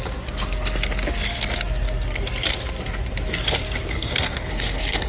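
Wire clothes hangers clicking and scraping along a metal clothing rack as trousers are pushed aside one after another, in irregular clinks, with the rustle of the fabric. A steady low hum runs underneath.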